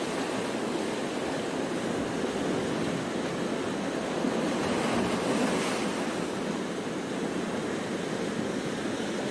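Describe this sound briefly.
Sea surf breaking and washing over dark coastal rocks.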